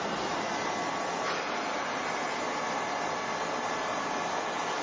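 Heckert CW 1000 horizontal machining centre running: a steady, loud mechanical noise with faint high steady whining tones over it.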